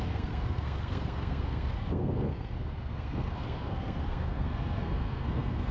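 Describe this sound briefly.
Steady low engine drone and road noise from a vehicle travelling along a rough, unpaved dirt road.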